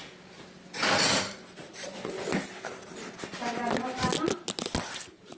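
Close handling noise of a moving phone: a loud rustle about a second in, then a string of sharp clicks and taps, with a brief bit of a person's voice in the middle.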